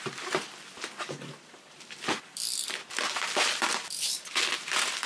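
Plastic bubble wrap being cut and pulled open around a parcel: crinkling and rustling, with scattered crackles at first and denser, louder crinkling from about two seconds in.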